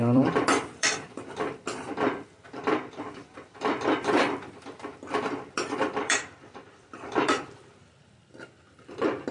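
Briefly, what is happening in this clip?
A steel ladle scraping and clanking against a metal kadai in a run of short, irregular strokes as the spiced onion masala is stirred and fried.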